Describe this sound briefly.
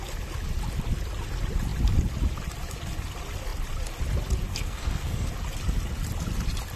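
Water flowing steadily through a narrow field channel, with a low rumble that swells and fades.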